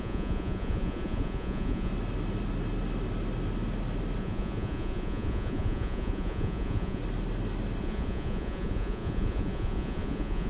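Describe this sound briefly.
Helicopter in flight: a steady, unbroken drone of engine and rotors, with a few faint steady whining tones over it.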